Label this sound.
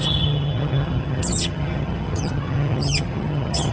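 chirps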